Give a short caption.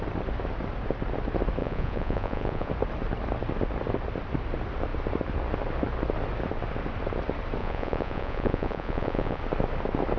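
Steady heavy rain falling on pavement and street, a dense patter of drops splashing on the wet ground.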